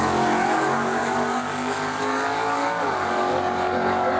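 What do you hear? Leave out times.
Drag car launching at full throttle.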